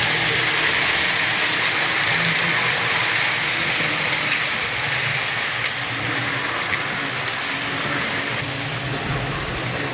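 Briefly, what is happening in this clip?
Late-1940s Pennline HO-scale model of a PRR T1 steam locomotive running on the track with its passenger cars: a steady whirring hiss of the model's motor, gearing and metal wheels rolling on the rails, with a faint low hum beneath.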